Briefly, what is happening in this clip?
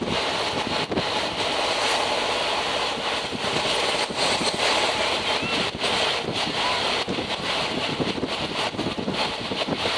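Steady running noise of a moving train heard from the carriage, with wind buffeting the microphone in irregular gusts.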